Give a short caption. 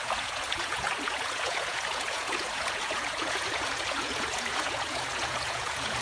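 Shallow stream running over rocks, a steady rush of flowing water.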